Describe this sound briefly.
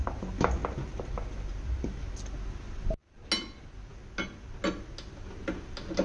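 Irregular light clicks and knocks of a plastic bowl and metal parts against a stainless steel mixer bowl.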